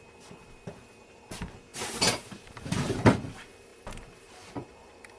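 Scattered knocks and clicks with bouts of rustling and scraping, the handling noise of someone moving about and putting things down, loudest between about one and a half and three seconds in.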